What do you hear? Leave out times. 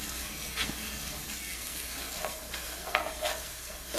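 Spinach, garlic and shallots sizzling faintly in a pan on its residual heat after the burner is shut off, with a wooden spatula stirring and scraping the leaves a few times.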